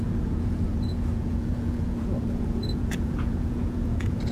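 Outdoor harbour ambience: a steady low rumble under a constant low hum, with two brief high chirps and a few sharp clicks in the second half.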